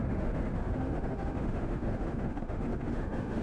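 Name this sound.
motorcycle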